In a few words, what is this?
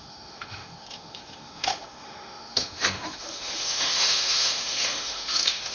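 spices pouring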